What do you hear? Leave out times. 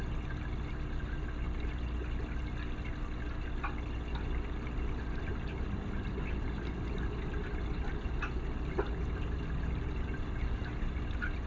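Small submersible aquarium power filter running in a tiny tank, its outflow moving the water with a steady trickling, pouring sound. A few faint clicks sound over it.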